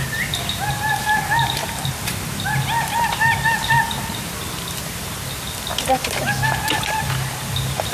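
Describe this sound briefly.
Domestic turkey gobbling.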